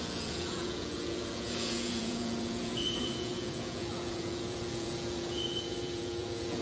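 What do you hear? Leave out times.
Hydraulic scrap-metal baler's power unit running: electric motors driving hydraulic pumps give a steady hum with a steady whine.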